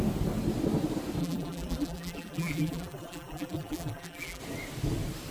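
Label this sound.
thunderstorm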